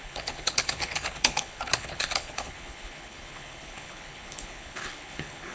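Typing on a computer keyboard: a quick run of key clicks for the first two and a half seconds or so, then a few scattered clicks near the end.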